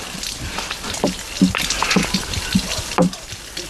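Metal spoon scraping and knocking against a plastic bowl while scooping minced-meat filling: a series of short, irregular clicks and taps, about seven in all.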